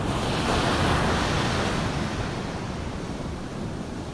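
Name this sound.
ocean waves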